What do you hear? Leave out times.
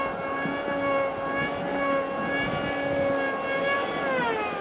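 Motor and propeller of a homemade RC delta-wing plane whining steadily in flight.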